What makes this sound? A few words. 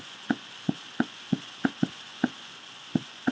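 tablet screen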